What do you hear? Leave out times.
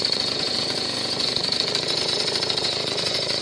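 Vintage J.A.P. engine-driven water pump running steadily at a constant speed, the engine under load from the pump.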